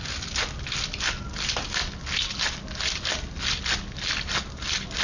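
Balloon stress ball filled with water beads, squeezed and kneaded by hand, giving a quick, irregular run of short crackling squelches as the beads shift and the rubber stretches.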